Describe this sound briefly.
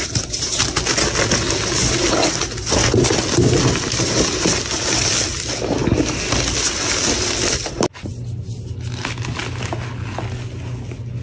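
Reformed gym chalk blocks being crushed and crumbled by hand.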